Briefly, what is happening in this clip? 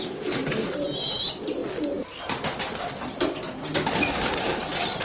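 Pigeons cooing over and over in an enclosed coop, with scattered clicks of movement.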